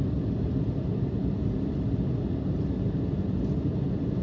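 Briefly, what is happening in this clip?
Steady low rumble of an Embraer 175 airliner in flight, its twin GE CF34-8E turbofans and the airflow heard from inside the passenger cabin.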